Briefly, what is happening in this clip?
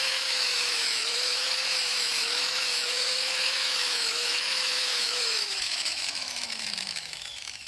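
Angle grinder with a sanding disc smoothing a steel machete blade.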